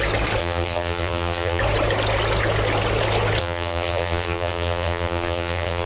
Stream Katschberg 4
Bubbling stream in Katschberg, Austria